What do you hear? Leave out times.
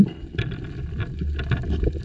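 Underwater sound through a diving camera's housing.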